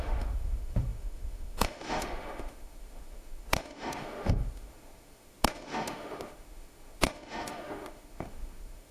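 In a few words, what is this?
pistol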